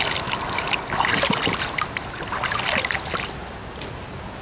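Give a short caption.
Muffled water sound through a submerged camera's microphone: a low rumble with dense fine crackling and gurgling.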